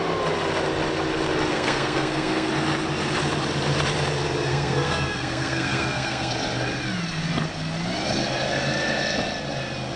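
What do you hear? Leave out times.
Several motorboat engines running at once, their pitch rising and falling as the throttle changes.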